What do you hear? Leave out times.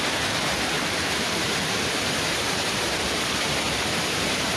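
A waterfall's water rushing, an even, unbroken roar of falling water.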